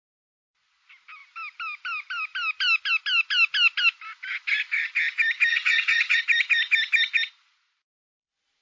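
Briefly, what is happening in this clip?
Eurasian wryneck singing: three runs of rapid, evenly repeated notes with short gaps between them.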